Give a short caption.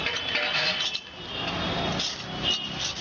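Metal spatula scraping and tapping on a tawa (flat iron griddle) at a street egg-fry stall.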